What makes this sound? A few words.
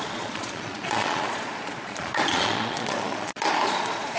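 tennis ball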